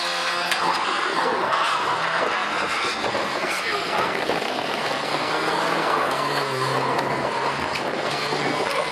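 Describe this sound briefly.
Several old race cars running around a short oval track, their engines revving up and down, with some tyre skidding.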